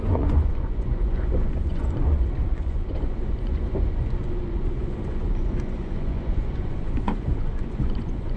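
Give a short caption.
Ford Bronco engine running steadily through slow off-road driving, with scattered knocks and clunks.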